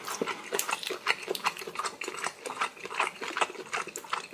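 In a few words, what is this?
shrimp peeling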